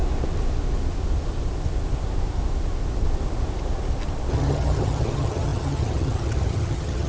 Rue de l'Arnière, Orgerus, France - winter mood
At that time the fields and trees are naked we are in an acoustic free field, the sound can be heard from far away.